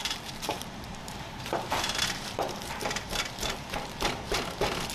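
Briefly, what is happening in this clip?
Kitchen clatter: irregular sharp knocks and clicks over a steady background hum.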